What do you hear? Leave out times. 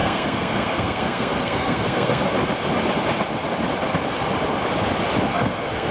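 Passenger train running at speed, heard from inside a carriage: a steady, loud rumble of wheels rolling over the rails.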